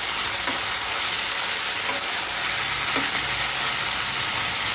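Marinated chicken pieces sizzling steadily in oil in a non-stick frying pan on high flame while being stirred with a silicone spatula. The chicken's water has cooked off and the oil is beginning to separate. A low steady hum runs beneath the sizzle.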